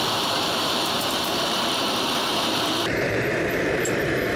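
Steady, loud mechanical drone like an engine running, with no distinct strikes. Its tone changes abruptly about three seconds in.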